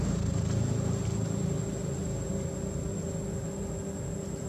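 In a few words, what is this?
vehicle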